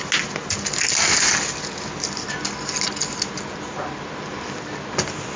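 Close handling noises: a few sharp clicks and a short dry crackle about a half to one seconds in, then a single click near the end.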